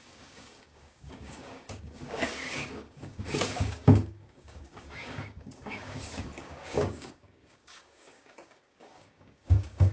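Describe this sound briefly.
Cardboard box being opened and a plastic child booster seat lifted out by hand: irregular rustling and scraping of cardboard flaps, with sharp knocks and a few louder thumps as the box and seat are handled and set on the table.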